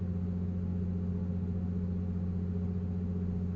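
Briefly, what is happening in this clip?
Steady low drone of a ship's machinery, holding an even pitch and level throughout.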